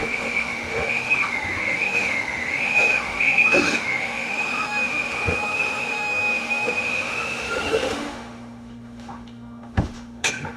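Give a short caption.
Clinks and taps of mixer beaters pressing boiled potatoes down in a metal bowl.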